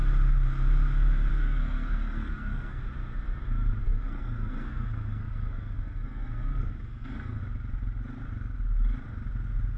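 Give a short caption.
Polaris Sportsman 500 HO ATV's single-cylinder engine running under changing throttle as it is ridden along a dirt trail, close up from the rider's helmet.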